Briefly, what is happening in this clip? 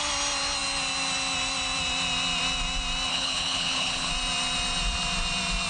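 Milwaukee cordless drill turning a ship auger bit into a wooden fence post. Its motor whine is steady and slowly sinks in pitch under load.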